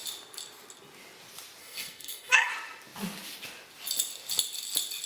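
A baby's short, high squeal about halfway through, then a light rattling and rustling in the last second and a half as she handles a soft toy ball.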